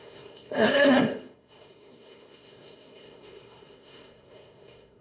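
A person clears their throat once, loudly, about a second in. Faint rustling of a paper food wrapper follows.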